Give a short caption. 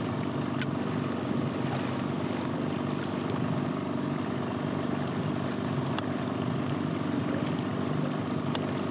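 Small outboard motor running steadily, pushing an inflatable boat along the river.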